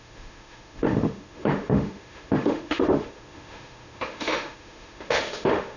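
Plastic knock-off LEGO bricks being handled and pressed together: about nine sharp plastic clicks and clatters in small clusters, starting about half a second in.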